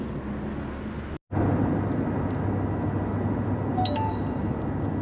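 Steady road and engine noise inside a moving car's cabin, a low rumble with tyre hiss. It drops out for an instant about one and a half seconds in, and a couple of short high ticks come about four seconds in.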